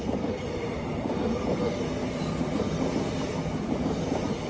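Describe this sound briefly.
Korail electric commuter train rolling through a level crossing, with the crossing warning bell dinging over and over.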